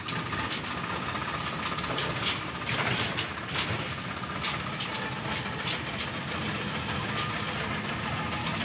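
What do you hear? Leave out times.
Malkit combine harvester running steadily while cutting wheat.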